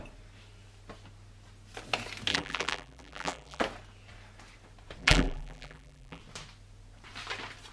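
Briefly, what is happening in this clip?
Household handling noise in a small room: scattered light knocks and clicks of doors and cupboards.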